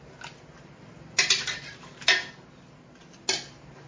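A spoon stirring mutton, chana dal and water in a metal pressure cooker, knocking sharply against the pot three times.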